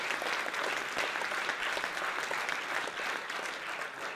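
Audience applauding, many hands clapping together, dying down a little near the end.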